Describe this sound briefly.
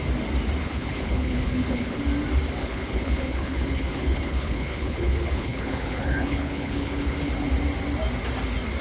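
Night-time outdoor ambience: a steady high-pitched drone of insects over a constant low rumble.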